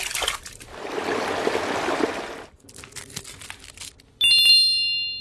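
A stretch of hiss and scattered clicks, then a bright bell-like ding about four and a half seconds in that rings on and fades over about a second and a half.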